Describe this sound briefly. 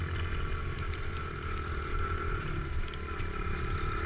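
Motocross bike engine running under way.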